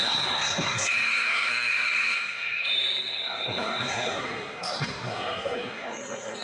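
Gym scoreboard buzzer sounding once for over a second, a steady electric tone, as play stops. Around it come a basketball bouncing on the hardwood, shoe noises and players' voices echoing in the large gym.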